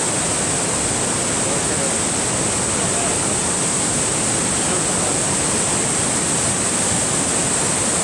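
Niagara Falls heard at close range: a loud, steady rush of falling water with a strong high hiss, unchanging throughout.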